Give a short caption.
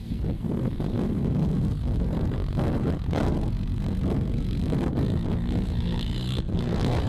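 Sport quad (ATV) engine revving up and down as it is ridden on sand, mixed with heavy wind buffeting on the microphone.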